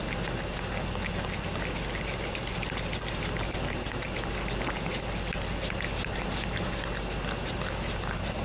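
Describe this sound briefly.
A cat licking the last bits of food off a plastic spoon.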